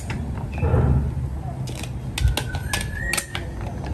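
Kitchen scissors snipping through king crab leg shell: a run of sharp, crackling clicks, most of them bunched in the second half.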